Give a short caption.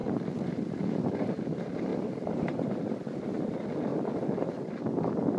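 Wind rushing over the microphone of a camera carried by a skier on the move, mixed with the steady hiss and scrape of skis sliding on packed snow.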